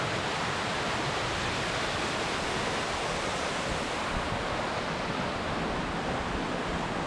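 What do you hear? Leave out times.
Steady rush of water from a cascading mountain stream, loud and unbroken.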